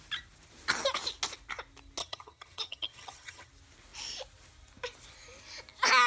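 Young child laughing on a bed: quiet breathy giggles and gasps with scattered rustles, then a loud, high-pitched laugh near the end.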